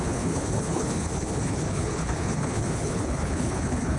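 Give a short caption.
Hot air balloon's propane burner firing: a loud, steady rush of noise.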